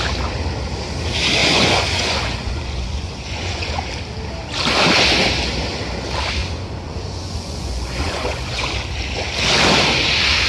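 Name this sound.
sea waves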